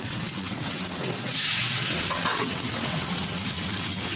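Pad thai of shrimp, tofu and rice noodles sizzling in a hot wok, stirred and scraped with a wok spatula. The sizzle grows louder about one and a half seconds in.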